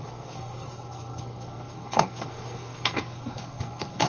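A few soft taps of a paintbrush dabbing thick paint onto a textured figure, about a second apart, over a steady low hum.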